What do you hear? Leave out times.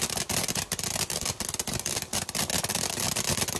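Asda Sugar Skull firework fountain burning: a loud, continuous hissing spray of sparks thick with rapid crackles.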